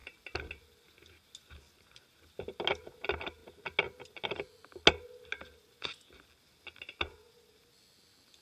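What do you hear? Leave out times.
Road bicycle being ridden, heard through a camera mounted on the bike.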